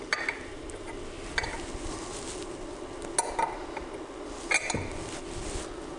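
Scattered metallic clinks and clicks of a wrench working the jam nut on a duplexer cavity's tuning rod as it is tightened, over a steady hum.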